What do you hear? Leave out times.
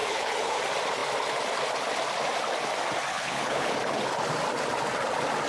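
Fast-flowing stream rushing over rocks: a steady, even rush of water.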